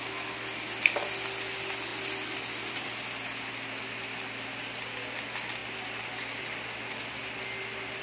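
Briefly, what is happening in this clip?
Chicken quarters sizzling on an electric grill, over a steady low hum. A few sharp clicks stand out.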